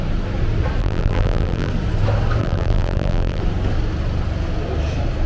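City street ambience: a steady low rumble of distant traffic.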